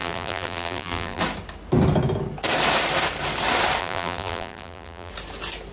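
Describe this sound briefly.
Thin plastic carrier bag crinkling and rustling as it is handled around a plant pot of soil.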